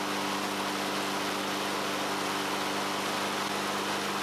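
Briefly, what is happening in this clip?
Honda HRN216 walk-behind lawn mower's single-cylinder Honda GCV170 engine running steadily at about 3,000 rpm.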